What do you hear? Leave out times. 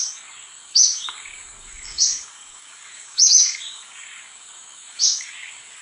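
A bird chirping over and over.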